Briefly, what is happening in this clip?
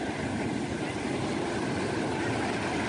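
Ocean surf.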